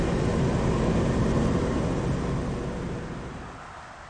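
Car driving at highway speed, heard from inside: steady tyre and engine rumble with road hiss, fading out over the last second or so.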